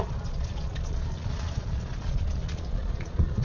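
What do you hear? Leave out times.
Potato strips frying in a deep fryer, a steady sizzle with a few small crackles, over a low steady rumble.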